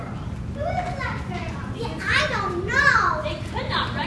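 Young children's high-pitched voices calling out, with two loud rising-and-falling calls in the second half.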